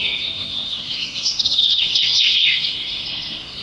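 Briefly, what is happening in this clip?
A small songbird singing.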